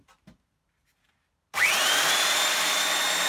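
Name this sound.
belt sander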